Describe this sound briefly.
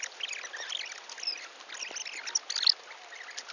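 River water splashing and lapping.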